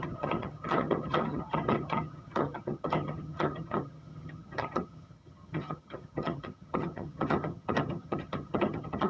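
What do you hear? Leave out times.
Hand work on the front of a Toyota 2L diesel engine during timing belt removal.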